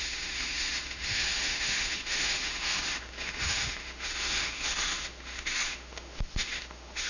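A sheet of red heat transfer foil crinkling and rustling as it is crumpled by hand and then pulled open, in uneven spurts. Two sharp knocks come a little past five and a half seconds in.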